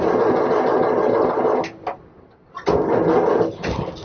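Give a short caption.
Starter motor cranking the Bedford RLHZ Green Goddess's petrol six-cylinder engine.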